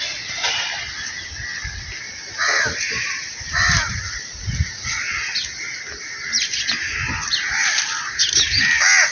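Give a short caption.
Outdoor birds calling again and again, crow-like caws among them, over a steady high background chorus.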